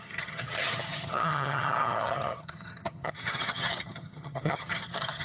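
Parchment paper crinkling and rustling with scattered light taps as raw ground-beef patties are pressed flat on a wooden cutting board. About a second in there is a breathy sigh that falls in pitch, the loudest sound.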